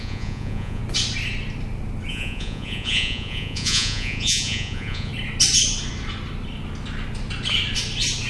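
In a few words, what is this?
cockatiel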